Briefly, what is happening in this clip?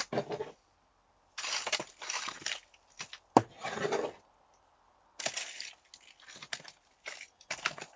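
Potting compost being scooped with a metal hand trowel and scattered over a plastic cell seed tray.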